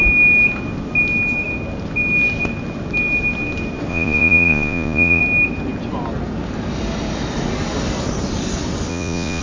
squeak og moving parts of the luggage belt. (sony d50)
Poland, 7 November